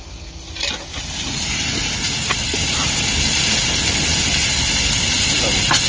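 Slabs of pork belly sizzling in a hot black grill pan over a gas burner: a steady hissing fry that comes up about a second in, with a couple of light clicks.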